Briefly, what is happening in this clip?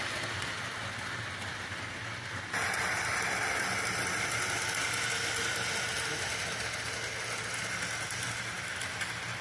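HO scale model trains running on the layout's track: a steady whirring of small electric motors and metal wheels on rail.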